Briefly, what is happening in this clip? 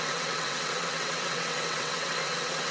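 Imarflex Multi-Blender motor running steadily with a steady hum, whipping a liquid raw egg mixture to a foam in its small jar.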